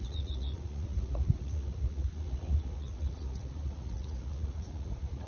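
Golden-crowned kinglet giving very high, thin call notes: one short call just after the start, then quick runs of notes about three to five seconds in. A low rumble runs underneath.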